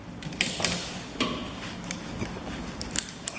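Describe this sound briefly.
WD-40 aerosol can being shaken.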